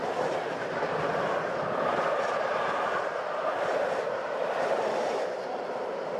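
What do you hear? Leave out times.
A train passing close by, its wheels clattering over the rail joints.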